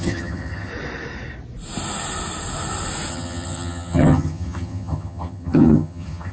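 A man's breath and throat reacting to hot-sauce heat: a long hiss of breath, then two short, loud snorting coughs about a second and a half apart.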